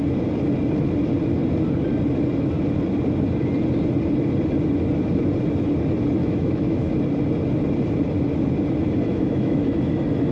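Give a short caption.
Steady low drone of jet engines and rushing air heard inside the cabin of a Boeing 737 airliner descending on approach to land.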